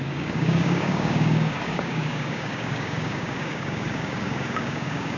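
Water spilling over stacked stones into a pool in a small landscaped stream and waterfall, a steady rushing splash. A low rumble sits under it, loudest for about the first two seconds.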